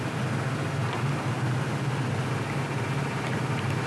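A3 thermal laminator running, its rollers drawing in a business card in a laminating pouch: a low steady hum with a faint tick or two.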